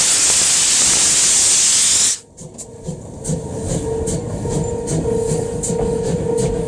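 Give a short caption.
A Japanese level-crossing bell dinging in a steady, even rhythm.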